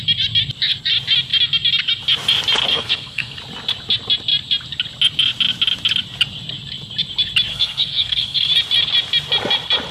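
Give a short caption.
A chorus of frogs calling in fast pulsing trains that come in bursts with short breaks between them.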